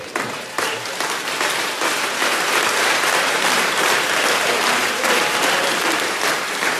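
Large church congregation applauding, building up over the first second and then holding steady as a dense patter of many hands clapping.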